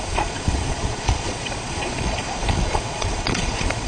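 Scattered light knocks and clicks over a low outdoor rumble, the loudest a sharp double click about three and a half seconds in.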